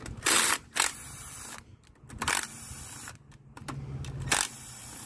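Cordless Milwaukee impact driver with an E8 Torx socket backing bolts out of a transmission case. Short bursts of hammering come about every two seconds, with the motor running between them.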